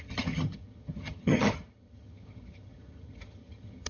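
Two short rustling, scraping handling sounds, the second louder: hands working dissecting scissors and pins against a plastic dissecting tray.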